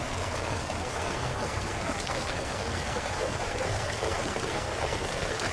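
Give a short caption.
Steady rushing of a stream of running water.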